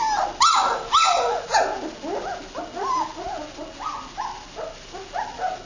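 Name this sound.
puppy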